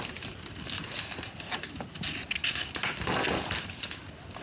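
Paper picture book being handled and its pages turned: soft rustling and crinkling of paper and its glossy cover, with the loudest crinkles about three to three and a half seconds in.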